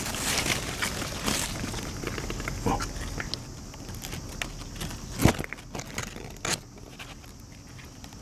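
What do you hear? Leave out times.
Hands rustling among myoga (Japanese ginger) stems and leaves and scrabbling in gravelly soil at their base to pull out a buried bud: scattered crackles and rustles.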